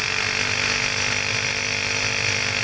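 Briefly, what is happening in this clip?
Honda-clone single-cylinder four-stroke kart engine running hard, recorded onboard.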